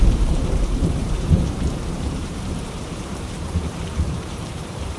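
Steady hiss of rain with irregular low rumbles of thunder, dying away over the first couple of seconds and then holding at a lower level.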